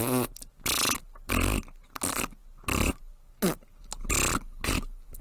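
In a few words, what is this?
fart sound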